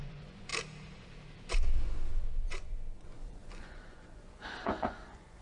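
Thriller film score: clock-like ticks about once a second over a deep bass hit that fades slowly, with a short, sharper sound about 4.7 seconds in.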